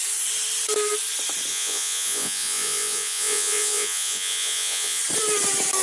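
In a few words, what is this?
angle grinder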